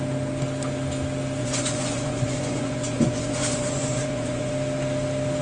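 A steady electrical hum runs throughout. Over it come a few faint scrapes and ticks, about one and a half and three and a half seconds in, as a thin metal pick works along the edge of a smartphone's frame and display.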